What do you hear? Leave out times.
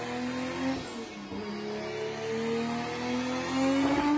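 Toyota Mk4 Supra's built single-turbo 2JZ-GTE 3.0 L inline-six at full throttle on a chassis dyno, revving up through the gears.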